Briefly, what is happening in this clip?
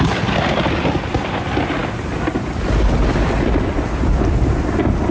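Heavy rain falling with thunder.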